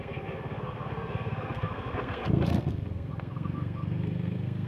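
A motor vehicle's engine running steadily, with a brief louder noise about two and a half seconds in.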